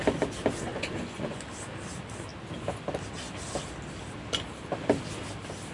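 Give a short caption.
Hands rubbing and patting skin on the face close to the microphone.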